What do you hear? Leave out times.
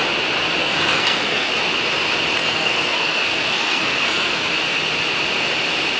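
R160A subway train with Alstom ONIX propulsion pulling out along an elevated steel structure.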